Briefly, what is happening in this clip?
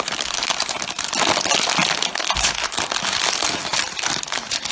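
Brown kraft-paper bag crinkling and crackling continuously as hands pull its taped top open and crumple the paper.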